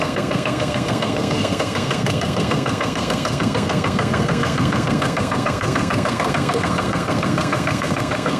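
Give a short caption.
Hand tractor's single-cylinder diesel engine running steadily under load while ploughing a wet rice paddy, a rapid, even putter.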